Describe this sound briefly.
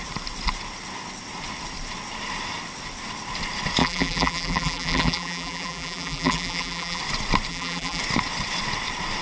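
Mountain bike riding down a rocky gravel trail.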